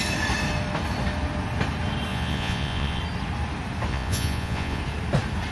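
Passenger train coach running along the track, heard from its open doorway: a steady rumble and rattle with a few sharp clicks of the wheels over rail joints, and a faint high wheel squeal in the middle.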